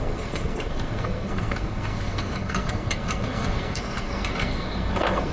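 Small metallic clicks and ticks of brass fittings being handled and turned on a propane cylinder's valve, with one louder click near the end.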